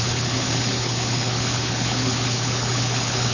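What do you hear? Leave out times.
Fadal 6030 vertical machining center running with coolant spraying inside it.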